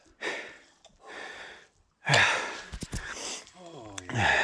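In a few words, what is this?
breathing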